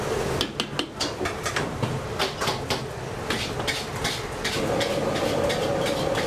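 Metal ladle knocking and scraping against a steel wok during stir-frying, a quick irregular run of sharp clanks. A steady hum comes in about four and a half seconds in.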